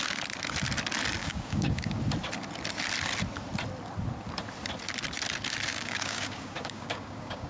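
Plastic instant-ramen packet crinkling and dried noodle block crunching as the noodles are broken up and handled, in irregular bunches of rustling, busiest at the start. A dull knock about one and a half seconds in.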